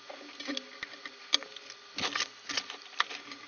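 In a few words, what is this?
circuit board handling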